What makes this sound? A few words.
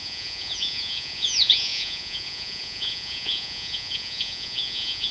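birds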